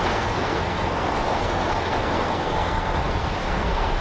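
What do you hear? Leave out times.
Steady waterside wash of wind and sea water along a rocky shore.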